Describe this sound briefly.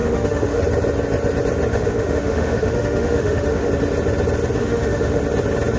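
Snowmobile engine running steadily under way, a constant drone that holds one pitch throughout.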